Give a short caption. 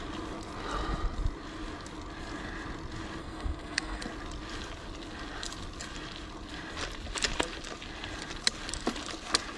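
Gravel bike with Terravail Rutland 650b × 2.1 tyres rolling and climbing on a dirt trail: a steady rolling noise from the tyres on dirt and loose gravel.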